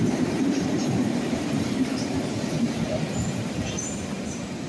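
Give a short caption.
A long train of locomotive-hauled passenger coaches rolls past a station platform.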